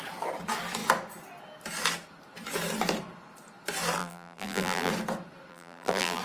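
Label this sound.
ladle stirring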